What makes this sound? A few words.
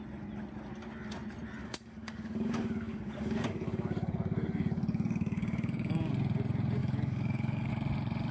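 engine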